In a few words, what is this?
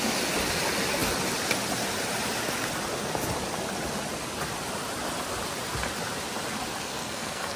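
water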